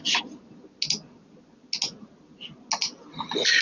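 Computer mouse clicks: one click near the start, then three double clicks about a second apart.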